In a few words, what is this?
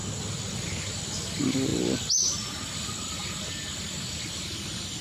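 bird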